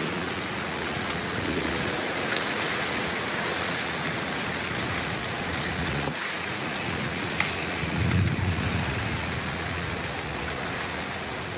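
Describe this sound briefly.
Thunderstorm: a steady hiss of rain and wind.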